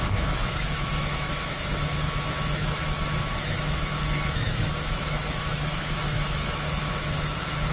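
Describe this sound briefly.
Home-built 3D printer running mid-print: a steady low hum from its cooling fan and stepper motors.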